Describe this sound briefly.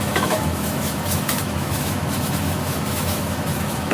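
Metal clothing-rack tubes and frame parts being handled in their box, with plastic wrap crinkling: a few short clicks and crackles over a steady low hum.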